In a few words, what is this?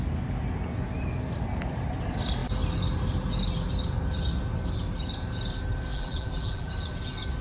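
bird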